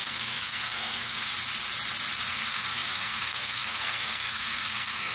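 Raw bacon, sliced onion and green bell pepper sizzling in a hot nonstick frying pan, a steady, even hiss. The bacon is still raw: the frying has just started.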